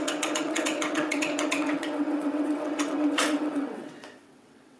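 SC2 mini lathe running with an 8.7 mm twist drill boring into a spinning Delrin workpiece, the motor's steady hum overlaid with rapid irregular clicking from the cut. This is drilling the tapping hole for a 1/8 in BSP thread. A sharp click comes about three seconds in, then the motor winds down, dropping in pitch, and stops.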